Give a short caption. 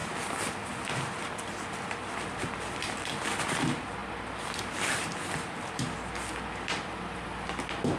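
Handling noise from unpacking a Yunteng tripod: cardboard box and black carry bag rustling and scraping.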